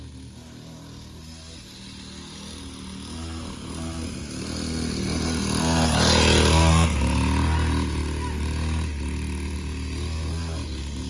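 Small kids' dirt bike engine running as it rides around. It grows louder as the bike comes close, peaking about five and a half to six and a half seconds in, then fades as it moves away.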